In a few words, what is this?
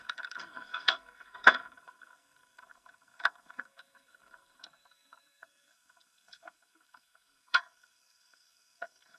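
glider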